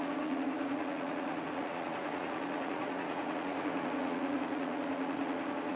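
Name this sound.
vehicle engine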